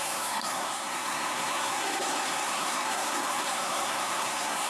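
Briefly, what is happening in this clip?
Steady whirring kitchen noise with a few short clinks of a metal ladle against a wok as curry is stirred.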